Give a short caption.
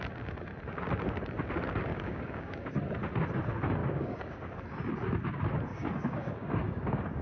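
Large fireworks display: shells bursting in rapid succession, many bangs overlapping into a continuous rolling rumble with crackle.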